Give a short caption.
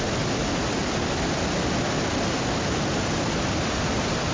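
Victoria Falls, the Zambezi River pouring over the falls in heavy flow: a loud, steady rush of falling water that does not change.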